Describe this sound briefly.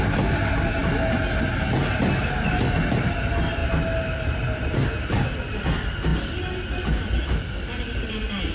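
A JR East E233 series 0 electric train pulling into a station.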